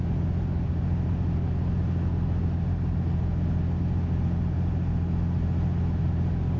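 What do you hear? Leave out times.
An engine idling steadily with a constant low hum that does not change in pitch or loudness.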